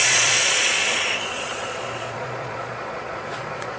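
Airy hiss of a hit taken on a dual-18650 parallel mechanical box mod firing a 0.12-ohm coil in a rebuildable atomizer, loudest for the first second and a half, then fading away over the next second.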